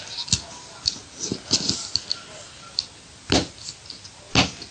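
Pop-it bubbles on a fidget spinner being pressed: two sharp pops about a second apart in the second half, after some faint handling clicks.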